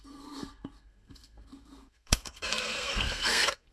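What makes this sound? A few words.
hammer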